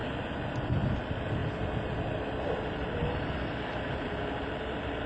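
Radio-controlled Wedico Cat 345D model excavator's hydraulic system running steadily as the arm works over the dump trailer, a continuous whirr with a faint steady whine.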